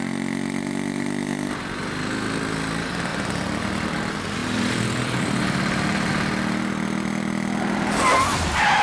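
Motorcycle and truck engines running in street traffic, their pitch shifting as they move. Near the end comes a short tyre screech.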